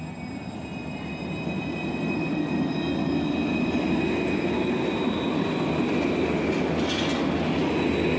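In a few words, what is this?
tram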